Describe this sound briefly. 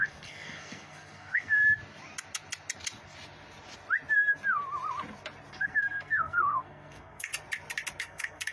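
Pit bull puppies whining.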